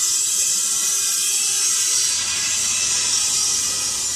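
A loud, steady high-pitched hiss that starts abruptly just before and eases off near the end, like compressed air escaping.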